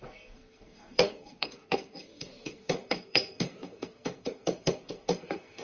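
Stone mortar and pestle pounding: sharp, evenly paced knocks about three a second, each with a short ring, starting about a second in.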